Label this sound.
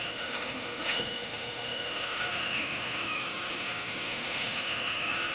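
power saw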